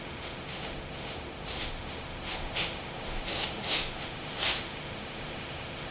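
Border collie puppies chewing raw chicken necks and drumsticks: a run of short, irregular crunching and smacking noises, loudest about three and a half seconds in and again just before five.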